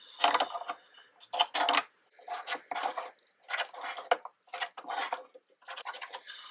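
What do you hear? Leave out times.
Pencil scratching marking lines across the face of a lacewood bowl blank, guided by a plastic centre-finder template: a run of short rubbing strokes with short gaps between them.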